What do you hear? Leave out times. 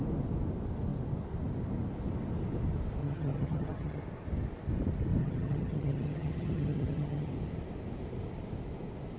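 Pacific Ocean surf breaking and washing up a flat sand beach, overlaid by wind buffeting the microphone in gusts as a low rumble.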